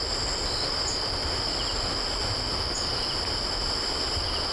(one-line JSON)
{"title": "Tapaw Farm, 達仁鄉台東縣 - Late night in the mountains", "date": "2018-04-06 01:59:00", "description": "Late night in the mountains, Bird cry, Insect noise, Stream sound", "latitude": "22.45", "longitude": "120.85", "altitude": "253", "timezone": "Asia/Taipei"}